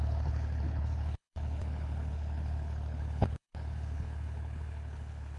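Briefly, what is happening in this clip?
Massey Ferguson tractor's diesel engine running steadily as it pulls a cultivator through the field, a low even drone. The sound cuts out briefly to silence several times, and there are a couple of short clicks.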